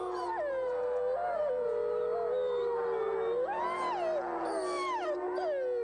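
Gray wolves howling in chorus: several long howls overlap, gliding up and down in pitch, while one voice holds a steady low note throughout.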